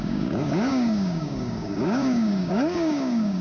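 Suzuki sport bike's engine revved from idle in three quick blips, each a sharp rise in pitch followed by a slower fall back toward idle; the second and third come close together.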